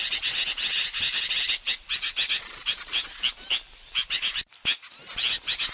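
A dense chorus of small birds chattering and chirping in rapid repeated high notes. It is a lure recording for small birds, played to draw them in. It breaks off briefly about four and a half seconds in, then resumes.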